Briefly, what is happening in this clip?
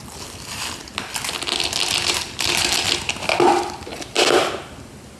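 Crinkly snack-package wrapping being handled and crumpled.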